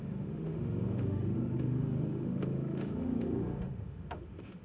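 A motor vehicle engine running, swelling over the first second, holding steady, then fading after about four seconds, with several sharp clicks, the loudest near the end.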